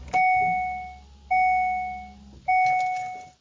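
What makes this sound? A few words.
warning chime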